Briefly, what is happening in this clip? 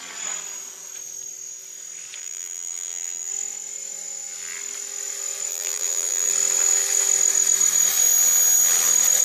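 Align T-Rex 500 electric RC helicopter.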